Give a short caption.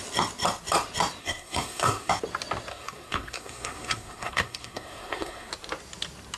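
Handling clatter from the opened Xbox One power brick's circuit board and plastic housing.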